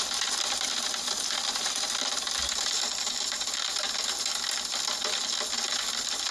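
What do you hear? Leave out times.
Steady rain falling on a window, a dense, even patter of many small drop taps with no let-up.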